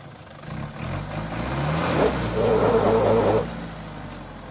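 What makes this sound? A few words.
car engine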